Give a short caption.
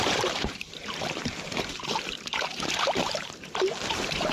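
Irregular small splashes, drips and handling noises as a fish is worked in a landing net just above the water.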